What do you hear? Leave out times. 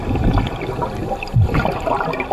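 A scuba diver breathing through a regulator underwater: slow breaths, each a hissing inhale.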